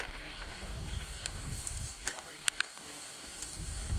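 Canoe being paddled along a river: water sounds from the paddle strokes with a few sharp clicks in the middle, over an uneven low rumble of wind on the microphone.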